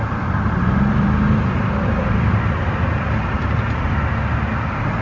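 Steady low outdoor background rumble, with a faint engine-like hum swelling briefly about a second in.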